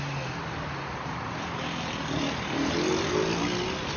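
Road traffic: a motor vehicle's engine humming steadily over road noise.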